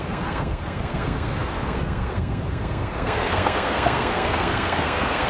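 Steady rushing of surf and wind buffeting the microphone, with the noise level jumping abruptly a few times.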